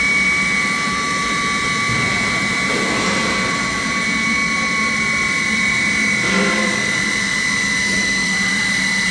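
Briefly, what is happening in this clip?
High-speed mixer running, a loud steady machine whine with several high tones.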